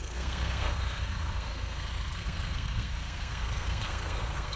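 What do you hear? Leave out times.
A motor vehicle's engine running with a steady low drone.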